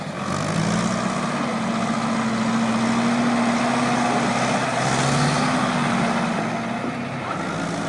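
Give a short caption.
Farm tractor's diesel engine running hard while it spins donuts in snow, its pitch swinging up and down again and again as the throttle is opened and eased.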